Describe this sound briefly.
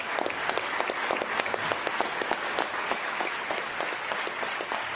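Sustained applause from a large audience, a dense even clapping that eases off gradually.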